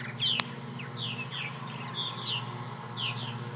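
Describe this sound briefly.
A flock of purple martins calling in flight: many quick, falling chirps in overlapping chatter, over a steady low hum.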